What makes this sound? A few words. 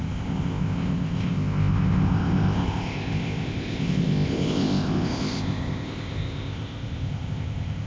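traffic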